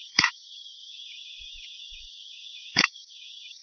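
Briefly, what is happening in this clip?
Four sharp computer mouse clicks over a faint steady hiss.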